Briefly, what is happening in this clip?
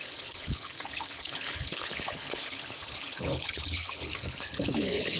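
Water trickling and dripping among rocks.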